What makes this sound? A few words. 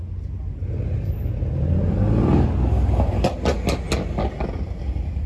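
vehicle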